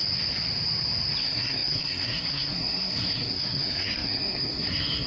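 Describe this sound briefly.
A steady high-pitched insect drone, with scattered short high chirps over it.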